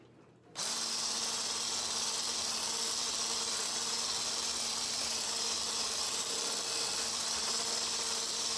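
Handheld electric mixer with a single wire whisk attachment switching on about a second in, then running steadily with a constant whir and hum as it beats butter, ricotta and sugar.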